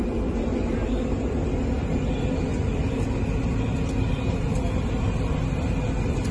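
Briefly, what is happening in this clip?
Combine harvester running steadily while cutting wheat, heard from inside the cab: an even low rumble of engine and threshing machinery with a faint high whine.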